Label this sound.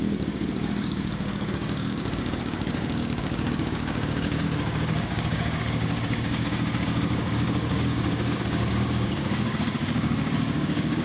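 motorcycle engine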